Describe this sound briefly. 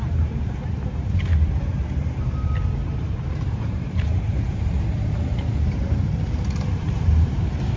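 Road traffic close by: car and motor scooter engines running and moving past, over a steady low rumble.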